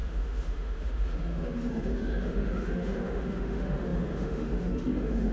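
Steady low rumble of background noise in a vast salt-mine cavern, with a faint, echoing murmur joining from about two seconds in.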